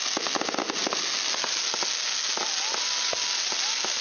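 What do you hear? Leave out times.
Aerial fireworks going off in a dense, continuous crackle of many small pops, over a steady hiss.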